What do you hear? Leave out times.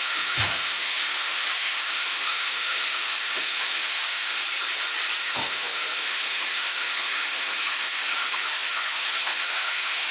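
Fish frying in hot oil in a wok, a steady sizzle throughout.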